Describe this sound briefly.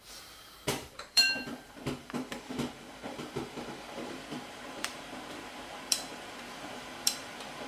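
A metal spoon clinks and knocks against a stainless steel pot of boiling dumplings.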